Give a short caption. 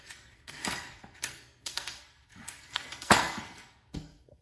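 A toddler's hands slapping and banging on a glass-paned door, making it rattle.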